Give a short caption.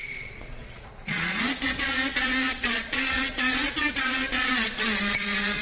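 Carnival kazoos (pitos) played through the microphones by the cuarteto, buzzy and pitched.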